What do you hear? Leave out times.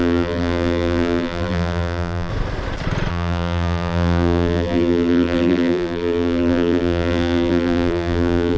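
KTM RC sport bike's single-cylinder engine under way, its revs climbing and falling several times as the rider accelerates and eases off.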